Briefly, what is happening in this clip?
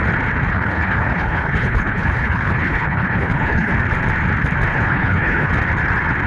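Electric toy train's motor and gears running steadily as it travels along its plastic track, heard close up from a camera riding on the train: a constant whirring with a low rumble.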